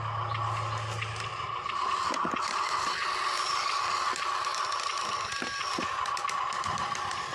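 A loaded RC dump truck driving over a dirt track: a steady whine from its electric drive, with its tyres crackling and crunching over dry twigs, leaves and gravel. A low hum stops about one and a half seconds in.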